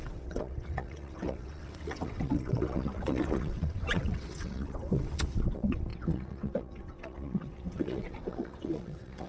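Wind buffeting the microphone and water against a small boat's hull, with irregular knocks and clicks from a fishing rod and reel being handled.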